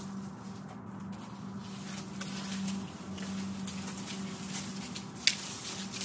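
Cut branches and dry leaves rustling and scraping as brush is dragged across grass, with a sharp snap about five seconds in. A steady low hum runs underneath.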